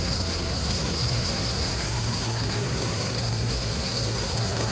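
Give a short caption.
Steady rush of air over a glider's cockpit during the climb on tow, with a low engine drone from the tow plane and a thin, steady high whistle of air.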